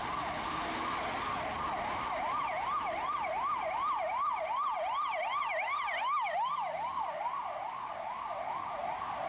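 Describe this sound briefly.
Emergency vehicle sirens wailing in city traffic.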